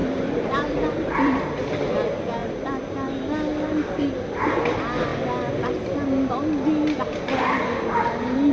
A young mother singing to his son in a little square of the neighbourhood of Gracia. 2008/12/13.12:54 a.m.
Barcelona, Spain